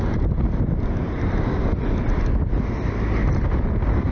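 Wind buffeting the microphone in a steady low rumble, over the wash of small waves breaking on the beach.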